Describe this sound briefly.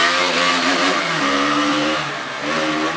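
KTM RC 200 BS6's 199.5 cc single-cylinder engine through its stock underbelly exhaust, accelerating past and pulling away.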